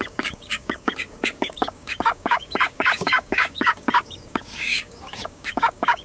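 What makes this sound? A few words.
duck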